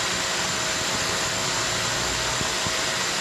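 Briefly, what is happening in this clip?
Handheld electric angle grinder with a white disc running steadily with a constant motor whine, grinding and smoothing a small metal part held against the disc.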